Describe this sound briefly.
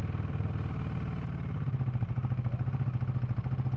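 KTM RC sportbike's single-cylinder engine idling with a steady, even low pulse.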